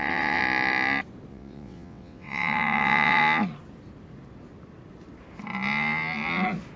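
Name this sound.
camel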